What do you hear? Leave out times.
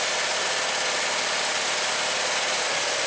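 Simplicity garden tractor's engine running steadily at idle.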